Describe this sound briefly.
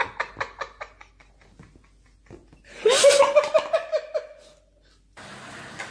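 A person laughing hard, a long run of quick high-pitched pulses that fade out.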